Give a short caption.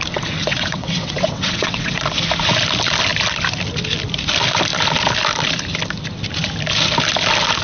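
Water-soaked sand-cement chunks being squeezed and crumbled by hand into water.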